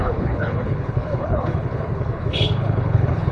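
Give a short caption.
Motorcycle engine running steadily at low speed, heard from the rider's on-board camera.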